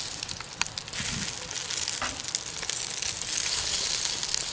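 Cooking oil sizzling lightly in a hot pot over a wood fire, with a few scattered pops, the oil heating on the browned bits left from searing the meat.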